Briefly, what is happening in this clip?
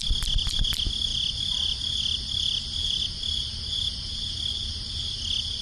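Cattle mooing.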